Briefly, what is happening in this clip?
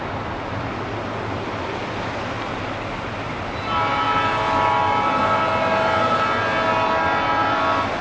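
Diesel switcher locomotive's air horn sounding two long blasts, a chord of several steady tones.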